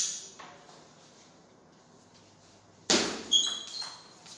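Table tennis ball being struck by rackets and bouncing on the table: a sharp knock at the start and a fainter one half a second later, then a quick run of knocks with short high pings from about three seconds in.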